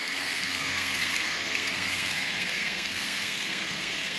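Model trains rolling along the track: a steady whirring rush of wheels on rails with a faint motor hum.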